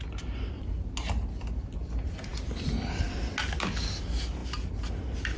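A small plastic network adapter and its Ethernet and coax cables being handled: faint rubbing and shuffling with a few sharp plastic clicks, one about half a second in, two close together in the middle and one near the end.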